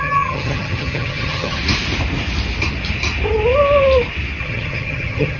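Tuxedo cat giving two faint meows with a plush toy in its mouth: a short call at the start and a longer one, rising then falling, about three seconds in.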